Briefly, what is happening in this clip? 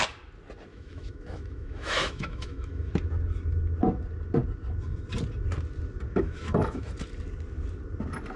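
Cordless drill driving screws into a wooden frame.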